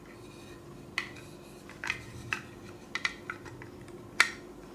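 Light, irregular clicks and taps of small plastic model parts being handled, about ten in all, as a ball joint is pushed against the slots of a plastic model foot; the sharpest click comes past four seconds in. A faint steady hum sits under it.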